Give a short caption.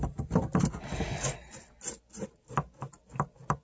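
Paintbrush dabbing and scrubbing paint over a crinkled, foil-like surface: a run of quick light taps and scrapes.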